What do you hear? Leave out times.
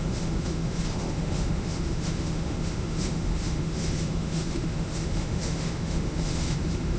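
Coloured pencil scratching on drawing paper in many short, faint strokes as an area is shaded in. A steady low hum sits underneath.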